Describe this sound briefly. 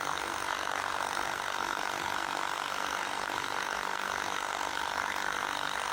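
Bosch hammer drill with a core bit running steadily as it bores a two-inch hole through a concrete curb, nearly through.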